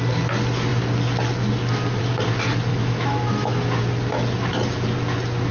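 Wooden spatula stirring and turning fried rice in a nonstick frying pan, with irregular scrapes and taps of the spatula against the pan.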